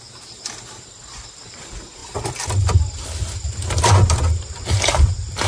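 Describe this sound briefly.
Long split-bamboo strips dragged and laid along fence stakes, rustling and clattering.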